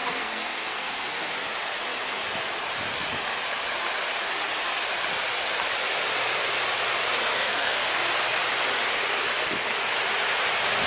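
Steady rushing hiss of water splashing and pouring in a deck pool and hot tub fountain, growing a little louder in the second half.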